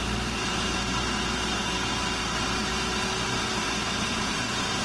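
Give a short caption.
Countertop food processor running on high, churning canned chicken, mozzarella and gelatin into a thick paste: a loud, steady motor whine that creeps slightly higher in pitch.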